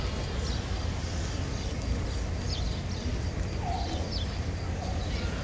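Small birds chirping, short high downward chirps about once a second, over a steady low outdoor rumble.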